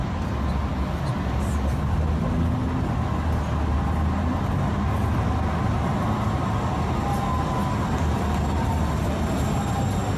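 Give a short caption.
TriMet MAX light-rail train running in and drawing up at a street-level stop, a steady low rumble over street noise.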